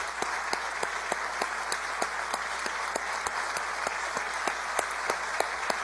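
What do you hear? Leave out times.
A large crowd applauding at length.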